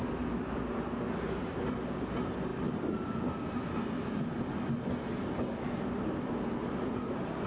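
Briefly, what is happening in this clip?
DB VT 12.5 diesel multiple unit departing.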